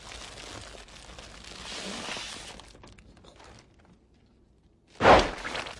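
Paper airsickness bag crinkling as it is handled for a few seconds, then a single loud bang about five seconds in as the bag is burst between the hands.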